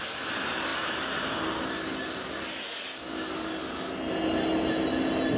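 Class 66 diesel locomotive's two-stroke V12 engine running as it draws slowly past, with thin high-pitched squealing from the wheels and brakes. A loud hiss runs from about one and a half seconds in for a couple of seconds, and the engine note swells near the end as the engine compartment comes by.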